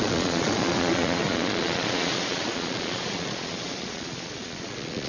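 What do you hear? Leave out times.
Ocean surf breaking on the shore.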